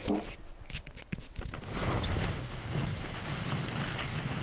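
Handling noise on a hand-held camera's microphone: a sharp knock just after the start and a few lighter clicks, then a steady low rumbling rustle from about two seconds in.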